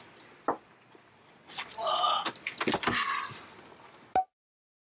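A Great Pyrenees scrambling up into an SUV's cargo area: claws clicking and scraping on the plastic bumper and cargo mat, with his leash clinking. A single sharp knock comes about four seconds in.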